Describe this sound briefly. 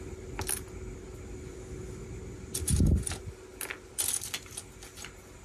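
Plastic Lego bricks being handled and snapped together: irregular light clicks and clatters of loose pieces.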